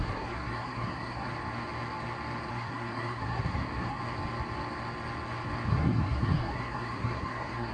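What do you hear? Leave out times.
Vacuum pump running steadily, a constant hum with a few steady tones, as it evacuates the refrigerant lines of an emptied split air conditioner.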